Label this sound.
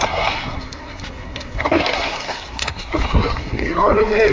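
water splashing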